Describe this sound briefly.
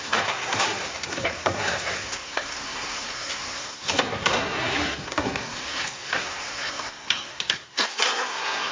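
Metal knocks, clanks and scrapes as a 700R4 automatic transmission is tipped on a steel bench and its oil pan is unbolted and lifted off. There are stretches of steady rushing noise between the knocks.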